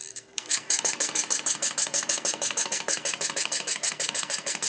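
Wind-up plastic grasshopper toy released on a tabletop, its clockwork mechanism running with a rapid, even clatter of about nine ticks a second, starting about half a second in.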